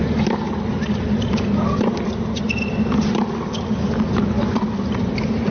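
Tennis ball struck back and forth in a baseline rally on a hard court, with sharp racket hits about every second and a half. A low, steady stadium crowd hum lies underneath.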